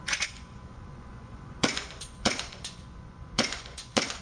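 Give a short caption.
WE Glock 18C gas blowback airsoft pistol, run on propane in 18-degree cold, firing single shots.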